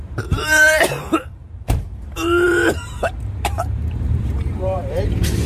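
A man groaning and coughing with raw egg in his mouth, in a few loud wordless bursts, with a sharp click about two seconds in. A low rumble of a passing vehicle builds toward the end.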